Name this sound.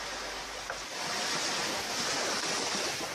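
waves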